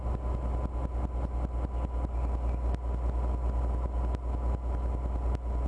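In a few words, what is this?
diesel locomotive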